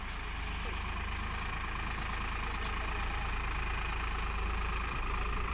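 Eicher 551 tractor's three-cylinder diesel engine running steadily while it works its front loader, lifting a full bucket, getting gradually louder.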